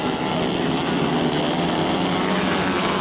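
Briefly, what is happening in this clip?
Several 110cc kart engines racing by on track, a steady overlapping buzz whose pitches shift as the karts accelerate and lift.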